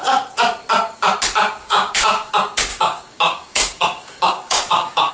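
A young man laughing hard in rapid, breathy ha-ha bursts, about four a second.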